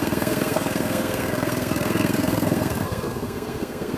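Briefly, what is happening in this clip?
Motorcycle engine running as it rides along a rough dirt track, its note swelling and easing several times with the throttle, over a rushing noise of wind and road.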